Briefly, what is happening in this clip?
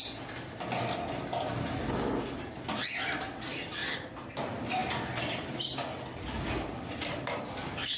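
Small caged birds calling: many short, sharp chirps and squeaks at irregular intervals, several birds at once.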